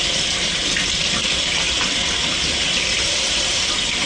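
Kitchen tap running steadily into a stainless steel sink, the stream splashing over chunks of meat being rinsed by hand, with a couple of faint clicks.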